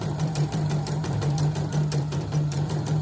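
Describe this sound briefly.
Portable Yoko (CNY-clone) embroidery machine with its covers off, stitching a design: a steady motor hum under a rapid, even clatter of needle strokes. It runs smoothly, with no sign of trouble.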